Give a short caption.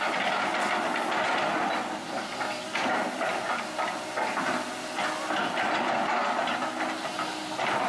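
Komatsu PC160LC crawler excavator's diesel engine running under load, with hydraulic hiss and the clatter and scrape of the bucket and steel tracks working through soil.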